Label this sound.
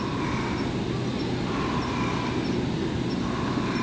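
bird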